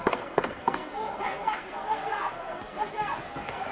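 Three sharp smacks of boxing gloves landing punches in quick succession, about a third of a second apart, in the first second.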